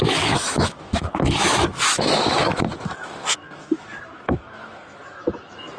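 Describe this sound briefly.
Hammer tapping the plastic handle of a screwdriver held point-down, in three quick runs of about six to eight light blows each, driving the screwdriver's tip into a surface.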